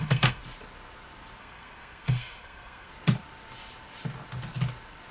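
Computer keyboard being typed on in short, uneven runs of key clicks with pauses between them. There is a quick burst of keystrokes at the start, then single clicks and a short run spread out over the rest.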